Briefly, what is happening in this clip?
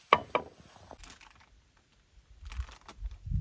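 A metal Turkish coffee pot (cezve) clinking against camping tableware.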